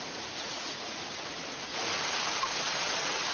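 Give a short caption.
Water rushing and cascading down a millrace beside a water-driven workshop, a steady rushing noise.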